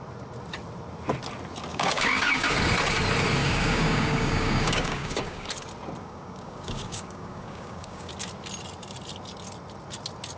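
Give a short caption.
Keys jangling and metal clicks and clatter from a steering-wheel lock bar being handled and fitted on a truck's steering wheel.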